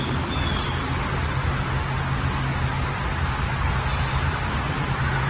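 Outdoor ambience: insects buzzing steadily at a high pitch over a steady low rumble, with a few faint short chirps about half a second to a second in.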